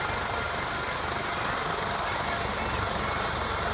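Medical helicopter running on the ground with its main rotor turning: a steady high turbine whine over the fast, even beat of the rotor blades.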